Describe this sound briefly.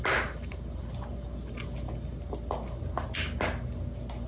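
African grey parrot's beak pecking and prying at the lid of a plastic canister, giving a handful of sharp, irregular clicks and taps.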